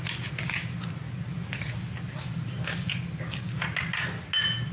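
Small glass dishes being slid and set down on a granite countertop: scattered light clinks and scrapes, with one sharper glass clink that rings briefly near the end, over a steady low hum.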